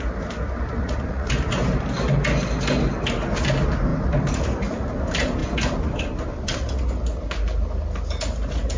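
Cockatiel pecking at and husking seeds from a millet spray: faint, irregular small clicks about one or two a second.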